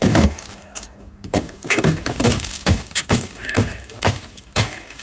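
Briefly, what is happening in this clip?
A hammer striking and chipping away cracked exterior wall render, its mesh and frozen insulation: about twenty sharp, irregular knocks with the crack of pieces breaking off.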